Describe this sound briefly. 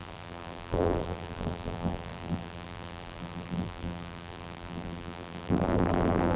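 Heavy rain pouring steadily.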